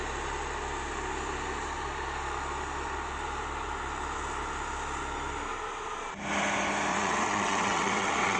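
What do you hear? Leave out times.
Diesel engine of a Case 1107 EX vibratory soil compactor running steadily as it works an earth embankment.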